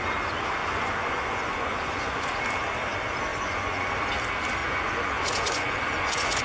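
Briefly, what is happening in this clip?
Airbus A321-200 jet engines at takeoff thrust during the takeoff roll: a steady rushing noise that grows slowly louder as the airliner accelerates toward rotation.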